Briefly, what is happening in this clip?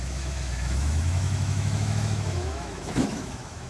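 Jeep CJ5 engine pulling the Jeep slowly along a dirt trail.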